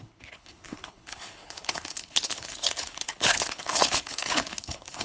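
Foil wrapper of a Panini Prizm football card pack crinkling and tearing as it is pulled open by hand. The rustling is faint at first, then grows dense and loud from about one and a half seconds in and stops just before the end.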